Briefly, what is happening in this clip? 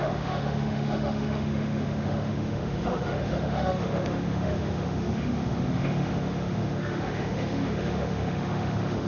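A vehicle engine idling with a steady low hum, under scattered voices of people.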